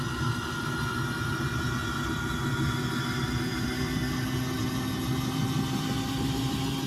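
Electric engine-hatch lift on a boat running with a steady whir as it raises the hatch.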